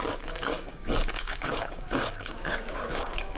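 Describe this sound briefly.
Close-miked eating sounds: chewing, lip-smacking and sucking while eating braised beef bone marrow, made up of many short sharp mouth clicks.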